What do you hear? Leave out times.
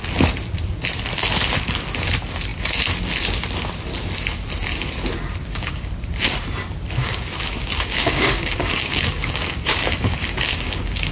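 A puppy gnawing and tugging at a fabric chew toy: an irregular run of small, light chewing and tearing noises.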